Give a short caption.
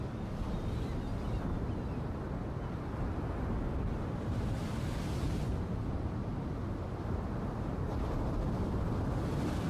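Heavy surf breaking against rocks and a pier.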